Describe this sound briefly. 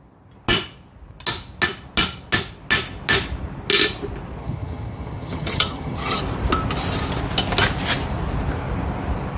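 Hammer blows on a hand punch driving a hole through hot flat bar stock on an anvil, the first stage of punching a rivet hole.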